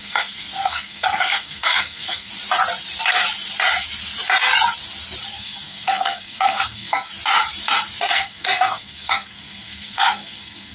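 Metal spatula scraping and knocking against a stainless steel pan as diced elephant foot yam is stirred while it sautés in oil, in irregular strokes about two a second that stop near the end. A steady frying sizzle runs underneath.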